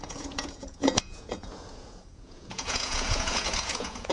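Metal hand tools clinking a few times, then about a second and a half of rapid ratchet-wrench clicking as a fastener is cinched tighter.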